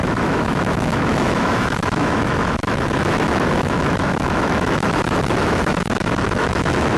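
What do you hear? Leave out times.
Loud, steady wind rushing over the microphone of a moving motorbike, mixed with the bike's engine and road noise.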